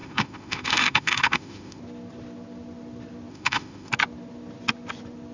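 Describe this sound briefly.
Typing on a computer keyboard.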